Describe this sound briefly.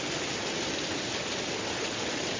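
Steady rushing of flowing water.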